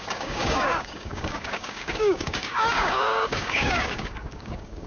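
Commotion of several people shouting and exclaiming at once, with thumps and knocks of things being banged about.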